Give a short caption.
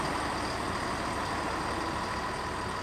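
A Siemens Desiro Classic (class 642) diesel multiple unit running slowly past on the track. Its engine drone carries a steady whine.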